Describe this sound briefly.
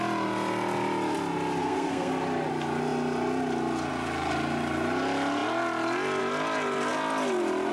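A Formula Offroad buggy's engine revving hard and continuously.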